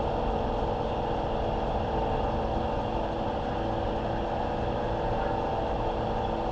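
A steady mechanical hum, an even drone with several constant tones, running unchanged.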